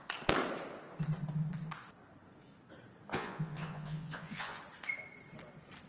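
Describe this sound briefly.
Table tennis rallies: a table tennis ball struck back and forth, making quick runs of sharp clicks off the bats and table, with short pauses between points.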